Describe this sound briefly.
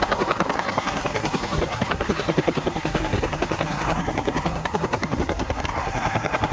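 Bell UH-1 Huey helicopter's two-blade main rotor beating fast and steadily, with its turbine engine running, as it flies in, hovers low and sets down.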